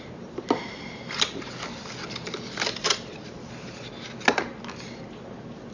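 Small plastic condiment cups with lids and their cardboard box being handled: light rustling with a handful of sharp plastic clicks, the loudest near the end.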